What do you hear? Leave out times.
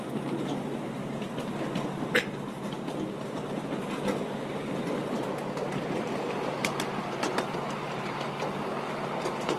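Miniature railway train running along narrow-gauge track, heard from on board: a steady rumble of the coaches' wheels on the rails over a low hum, with irregular sharp clicks and clacks from the wheels and track.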